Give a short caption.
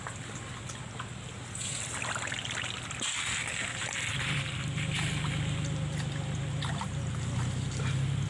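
Bare hands scooping wet mud and shallow water.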